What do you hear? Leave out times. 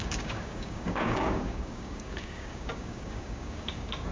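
Scattered metallic clinks and scrapes of steel flail chain being handled on a muck spreader's rotor.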